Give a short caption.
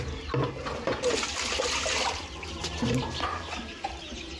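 Hens clucking on and off in a yard, over the crackle of a wood fire burning under a simmering pan, with a few brief hissing surges now and then.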